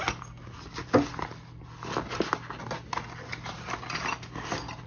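Handling and rustling of a black cloth tool pouch as it is opened and searched, with small metal tools clinking inside it in scattered light clicks.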